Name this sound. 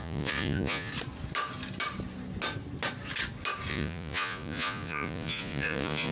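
blacksmith hammer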